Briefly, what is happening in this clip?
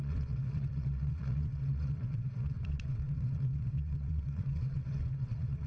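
Steady low rumble of wind and road noise from travelling along the road, with a few faint clicks.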